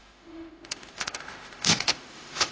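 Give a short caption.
Packing tape being pulled off its roll and pressed around a small battery, giving scattered sharp crackles and snaps.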